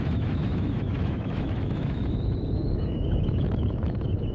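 Wind buffeting the microphone as a loud, steady rumble. From about halfway through, a faint thin high tone wavers above it.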